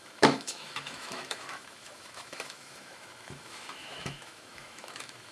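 Handling noises of a laptop on a wooden table as it is turned over and set down: a sharp knock about half a second in, then scattered soft knocks and rubs.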